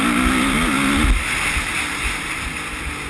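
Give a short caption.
Motocross bike engine heard from an onboard camera, revving up and falling back again and again as it rides the dirt track, with wind buffeting and thumps on the microphone.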